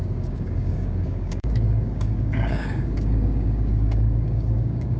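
Heavy truck's diesel engine running, a steady low rumble heard from inside the cab. About one and a half seconds in it cuts out for an instant and comes back louder, with a short hiss about a second later.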